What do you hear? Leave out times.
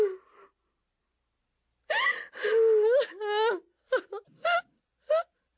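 A person sobbing and wailing: a run of drawn-out, wavering cries broken by gasping breaths, in bursts with short silent gaps between them.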